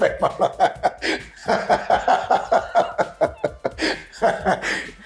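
Two men laughing together, in quick repeated bursts of laughter that die down near the end.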